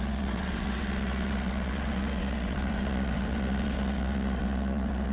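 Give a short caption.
Kubota compact tractor's diesel engine idling steadily, an even low hum with no revving.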